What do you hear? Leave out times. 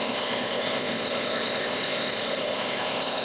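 SuperFlow flow bench running steadily, its motors pulling about 400 CFM of air through a turbo inlet pipe and cone air filter at about 20 inches of water test pressure: a constant rushing of air.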